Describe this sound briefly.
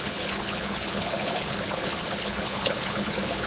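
Waterfall: a steady rush of falling water with scattered small splashes, over a faint steady low hum.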